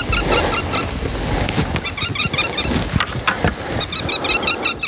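A bird calling in three bursts of about a second each, each burst a rapid run of short, high notes.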